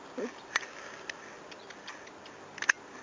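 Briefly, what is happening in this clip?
Scattered sharp clicks and taps over a quiet background.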